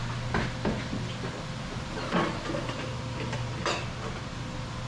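Dishes and containers being handled at a kitchen counter: a few short knocks and clinks, four of them spread over about three and a half seconds, over a steady low hum.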